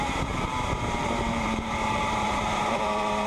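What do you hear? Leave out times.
A 1976 Yamaha RD 250's air-cooled two-stroke twin, racing at high revs near 10,000 rpm. Its pitch sags and climbs through the lap.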